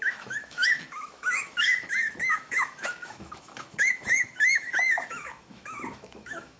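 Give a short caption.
A litter of three-week-old Cavalier King Charles Spaniel puppies whimpering and squeaking.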